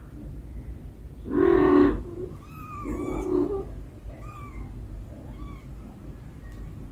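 British Shorthair cats calling: a louder, lower cat call about one and a half seconds in, then a run of short, high-pitched kitten mews.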